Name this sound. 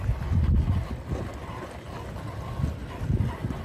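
wind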